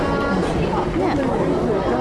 yatais@Meiji Shrine
A yatai is a small, mobile food stall in Japan.